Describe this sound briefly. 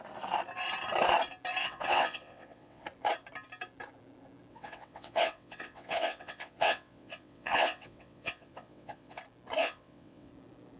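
Metal tool scraping and clinking inside a metal rocket-stove firebox as pellet ash is cleaned out.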